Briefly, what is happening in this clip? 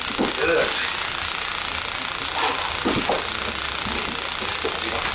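A few soft thuds and shuffles of people stepping and moving on foam floor mats, with faint low voices in between, over a steady hiss.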